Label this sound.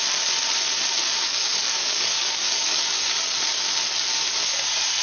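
sizzling steak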